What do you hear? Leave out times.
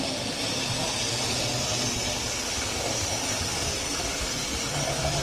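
Several analogue model trains running on the layout's track: small electric motors whirring and wheels rolling on the rails, a steady mechanical running sound.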